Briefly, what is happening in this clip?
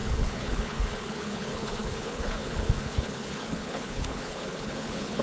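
Honeybees at an opened hive, buzzing in a steady, continuous hum, with a few faint clicks along the way.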